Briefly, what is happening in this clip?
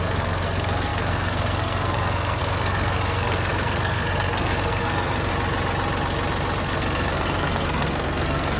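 Yanmar YM2202D compact tractor's 22 hp diesel engine idling steadily.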